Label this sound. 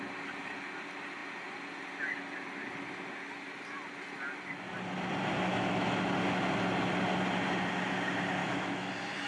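fire truck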